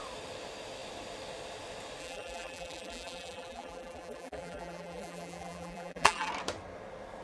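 Anycubic Kobra Neo 3D printer running while it prints, its cooling fans giving a steady whirring hiss. About six seconds in there is a sharp click and a brief rattle.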